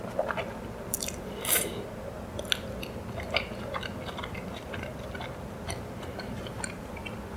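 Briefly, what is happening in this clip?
Close-miked chewing of a mouthful of burger.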